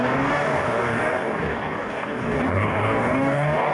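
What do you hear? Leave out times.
A car engine being revved hard, its pitch climbing and dropping repeatedly as the car is driven quickly around cones on loose dirt.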